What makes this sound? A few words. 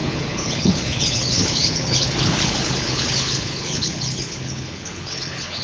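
train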